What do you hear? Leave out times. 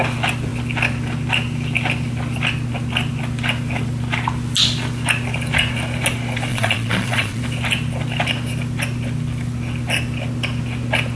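Close-miked eating of seafood boil: wet, irregular chewing clicks and bites, over a steady low hum.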